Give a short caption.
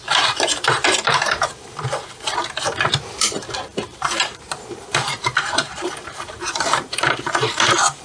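Irregular clicks, taps and rubbing as an earth cable and flexible conduit are pushed and pressed into white plastic cable trunking by gloved hands.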